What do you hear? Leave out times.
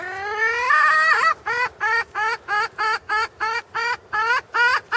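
Chicken squawking: one long call rising in pitch.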